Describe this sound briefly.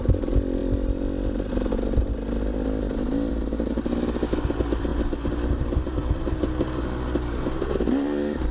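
Dirt bike engine running at low trail speed, its pitch rising and falling as the throttle opens and closes, with scattered knocks and clatter over the rough trail.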